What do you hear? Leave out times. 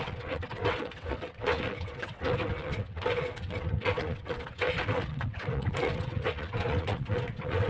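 Sea water lapping and slapping against a small wooden outrigger boat, with wind on the microphone and many small irregular knocks. A faint steady hum runs underneath.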